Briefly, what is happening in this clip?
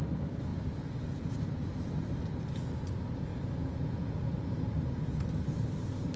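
A moving car heard from inside the cabin: a steady low rumble of tyre and wind noise while driving.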